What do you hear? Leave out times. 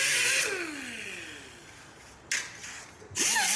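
Handheld rotary tool with a small wheel grinding against a metal bicycle fender: a motor whine that sags and recovers in pitch as it bears on the metal, with a high scraping hiss.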